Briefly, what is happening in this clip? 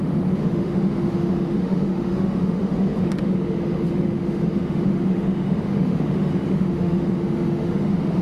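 Cabin noise of an Airbus A320-214 taxiing, its CFM56-5B engines at idle: a steady hum with a held low drone that wavers in strength.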